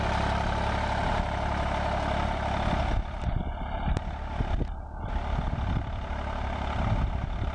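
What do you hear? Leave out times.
Tractor diesel engine running under load while pulling a reversible mouldboard plough through soil.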